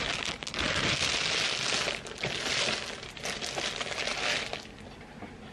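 Plastic bread bag crinkling and rustling as it is opened and handled, loudest about a second or two in, then in weaker flurries.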